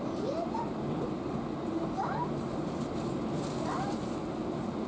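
Steady running rumble inside a moving passenger train carriage, with three short rising high-pitched cries over it.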